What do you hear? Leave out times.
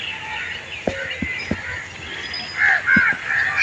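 Crows cawing.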